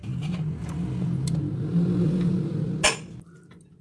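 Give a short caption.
Cooking pan clinking against a ceramic plate as stir-fried bean sprouts and mushrooms are tipped and scraped onto it: a few sharp clinks.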